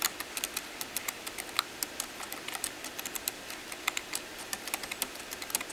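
Typing on the small, cramped keyboard of a CTL Convertible Classmate 2 Go netbook: faint, quick, irregular key clicks, several a second.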